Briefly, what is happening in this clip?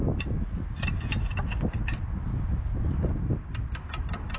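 Steel axle shaft and pry bar clinking against the wheel's planetary hub as the shaft's splines are worked into the gears, in scattered sharp metallic clicks and taps over a steady low rumble.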